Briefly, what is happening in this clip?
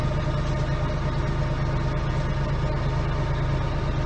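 Tractor engine running steadily while driving a PTO-powered hammer flail mulcher (GeoTech Pro KFM 170M) over orchard grass, the engine drone and the spinning rotor blending into one continuous machine noise.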